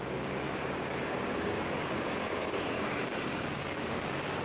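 Motorcycle on the move at a steady pace: the engine runs with a low, even hum under constant road and wind noise.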